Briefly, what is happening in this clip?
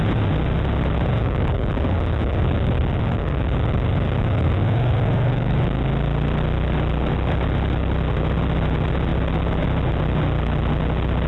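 Kawasaki Brute Force 750 ATV's V-twin engine with a Muzzy aftermarket exhaust, running loud under way and rising and falling with the throttle over rough ground.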